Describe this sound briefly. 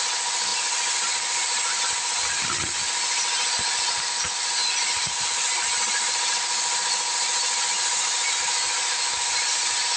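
Air spray gun hissing steadily as it lays top coat on a truck cab roof.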